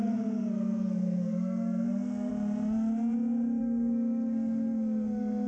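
FPV racing quadcopter's electric motors and propellers whining loudly, heard from the camera on board, the pitch sagging and rising with the throttle as it flies.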